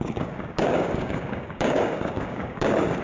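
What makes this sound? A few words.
fireworks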